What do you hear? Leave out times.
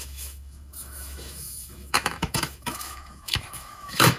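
Handling noise from twine being wrapped and pulled around a small clear plastic box of paper note cards: scattered light rustles, taps and clicks.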